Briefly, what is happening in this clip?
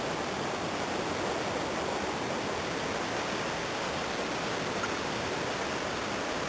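Water rushing over boulders in a rocky river below a waterfall: a steady, loud rush.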